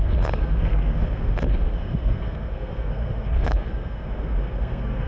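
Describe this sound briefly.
Steady wind rumble on the microphone, with scattered sharp knocks and clicks.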